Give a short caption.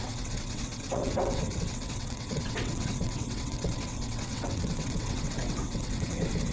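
Room tone.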